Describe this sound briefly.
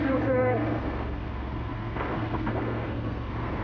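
Ducati 916's V-twin engine heard from the saddle, running strongly with a slight rise in pitch as it pulls.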